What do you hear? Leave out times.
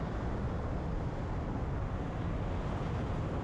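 Road and traffic noise heard from a car driving along a city highway: a steady, deep rumble of tyres, engine and wind.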